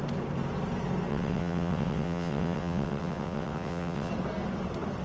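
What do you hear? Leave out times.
Isuzu Erga city bus's four-cylinder diesel with its torque-converter automatic, running steadily under way with road noise, heard from inside the cabin.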